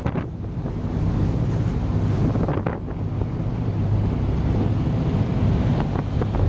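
Wind buffeting the microphone on the open deck of a moving whale-watching boat, over the steady low rumble of the boat's engine and the rush of its wake.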